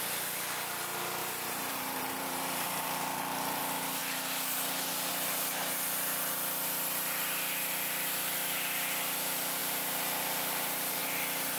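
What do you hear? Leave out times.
Small gas-engine pressure washer running steadily, with the hiss of its high-pressure water spray hitting a car's windshield and rubber trim.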